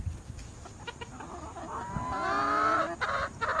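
Chickens calling: a drawn-out call of about a second, rising slightly in pitch, about two seconds in, then a few shorter, rougher clucks.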